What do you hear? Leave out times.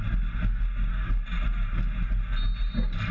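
Dek hockey play: a few sharp clacks of sticks and ball on the plastic-tile rink.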